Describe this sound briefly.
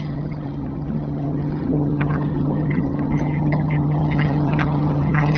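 Fishing reel being cranked.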